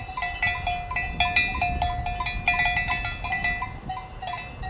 cows with bells, st. gallen
the sound of switzerland... recorded aug 30th, 2008.